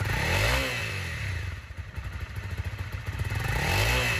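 2020 Honda CRF250L's fuel-injected, liquid-cooled single-cylinder engine idling, blipped twice on the throttle: the pitch rises and falls about a second in and again near the end.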